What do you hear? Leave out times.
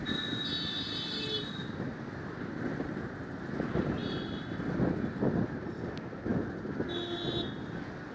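Vehicle horns honking repeatedly in dense traffic over the running motorcycle's engine and road noise.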